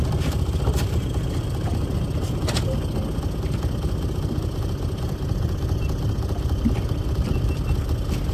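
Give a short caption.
Steady low rumble with a few light clicks.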